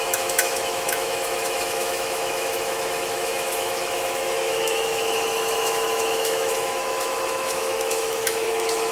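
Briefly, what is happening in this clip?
Engine lathe taking a heavy roughing cut in a solid 1045 steel bar, 0.375 inch deep at 10 thousandths per revolution: a steady whine from the running machine under load with the scraping of the tool, and occasional sharp ticks.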